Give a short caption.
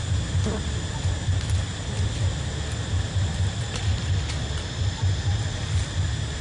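Steady high-pitched insect drone over a low fluttering rumble.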